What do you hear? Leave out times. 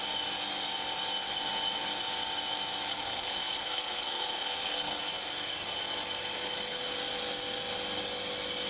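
Foam profile-pressing machine running steadily as its studded roller works a foam slab: an even hiss with a constant high whine and lower hums.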